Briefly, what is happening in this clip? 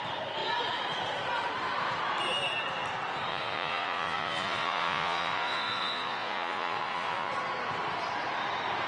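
Busy indoor volleyball hall: volleyballs being hit and bouncing on the floor again and again, short sneaker squeaks, and a steady babble of many voices, all echoing in a large hall.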